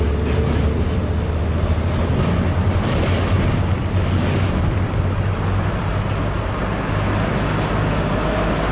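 Mitsubishi Fuso container tractor-trailer's diesel engine running at low speed as the truck turns and passes close by, with motorcycles and other road traffic. A steady low drone.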